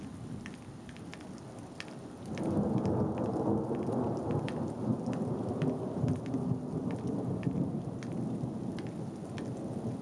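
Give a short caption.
Thunderstorm.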